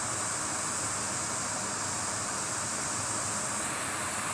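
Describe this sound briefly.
Steady airy hiss of a hot air rework station blowing on a logic board to reflow a newly placed capacitor and inductor.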